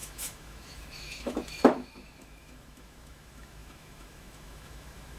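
Short hisses from an aerosol glitter spray can at the start, then two sharp knocks a little before two seconds in. Only faint small ticks follow.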